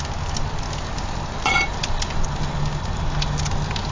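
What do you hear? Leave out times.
A metal spoon scraping and clinking against a saucepan a handful of times as thick curry filling is spooned out, over a steady low hum.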